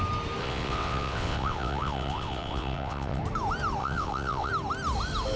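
Emergency vehicle siren sweeping up and down, the sweeps speeding up about halfway through, over a steady low rumble. Two short beeps come just before the siren starts.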